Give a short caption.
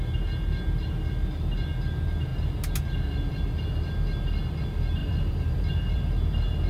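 Two EMD GP60M diesel locomotives, with 16-cylinder two-stroke engines, pulling freight cars slowly across a grade crossing, giving a steady low rumble heard from inside a waiting car. The crossing bell rings steadily over it.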